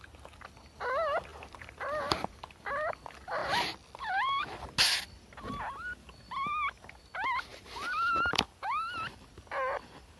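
Newborn puppies squeaking and whimpering: a string of short, wavering, high-pitched cries, roughly one a second, starting about half a second in. Two brief rustling noises come a little before and after the middle.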